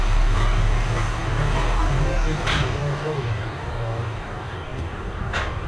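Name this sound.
clicks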